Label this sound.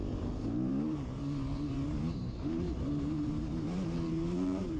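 dirt bike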